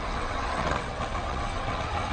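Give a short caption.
Sinotruk HOWO concrete mixer trucks driving past one after another, their diesel engines running. The sound grows steadily louder as the trucks come up and pass close by.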